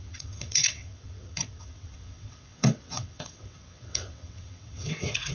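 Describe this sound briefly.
Plastic LEGO bricks clicking and snapping together as pieces are handled and pressed onto a model car: irregular sharp clicks.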